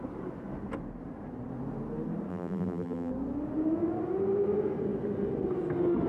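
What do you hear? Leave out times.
Volvo S40's engine heard from inside the cabin as the car pulls away: after a few sharp clicks.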